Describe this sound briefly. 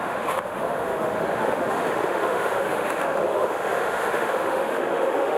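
Skateboard wheels rolling on a paved asphalt trail.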